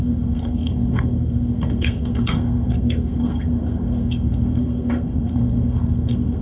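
Metal spoon clicking against a ceramic rice bowl as it cuts a soy-braised egg on the rice, with two sharp clinks near the middle and faint small eating noises, over a faint steady hum.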